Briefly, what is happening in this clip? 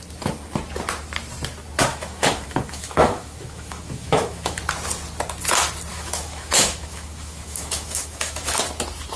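Knife cutting and hands prying open the taped end of a cardboard shipping box.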